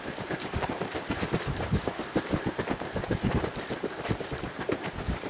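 Footsteps walking along a woodland dirt path: a steady run of soft, irregular thuds.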